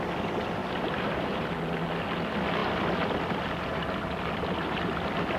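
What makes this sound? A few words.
water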